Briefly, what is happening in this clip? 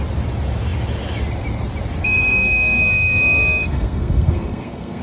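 The Canary electrified-water and current tester sounds its steady, high-pitched alarm tone.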